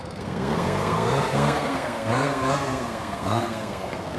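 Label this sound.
chainsaw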